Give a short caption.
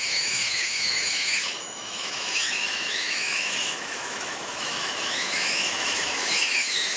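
Micro RC car driving on a concrete floor: its electric motor whines, rising and falling in pitch as the throttle is blipped again and again, over a hiss of small tyres scrubbing the concrete, with a few short lulls when it coasts or stops.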